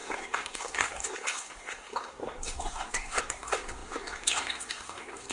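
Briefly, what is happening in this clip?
Close-miked eating of spicy Shin Ramyun with bean sprouts.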